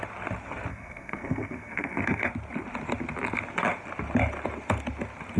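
Cardboard shipping box being torn open by hand, with plastic and paper wrapping rustling: a string of irregular sharp crackles and rips, loudest a little past the middle.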